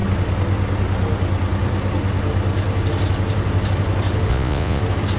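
Diesel engine of a loaded dump truck running steadily while the bed is raised and sand slides out, with light scattered clicks in the second half.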